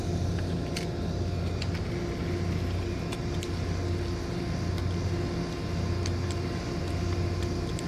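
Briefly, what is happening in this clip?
Steady low drone of machinery running at constant speed, with a few faint clicks over it.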